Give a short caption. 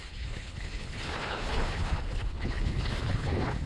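Wind rushing over the camera microphone of a skier going downhill, mixed with skis hissing and scraping over soft spring snow.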